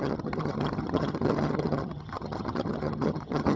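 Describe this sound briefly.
Wind rushing and buffeting over a bike-mounted camera's microphone on a fast road-bike descent, mixed with tyre noise on rough, cracked asphalt. A steady rush that flutters up and down in level throughout.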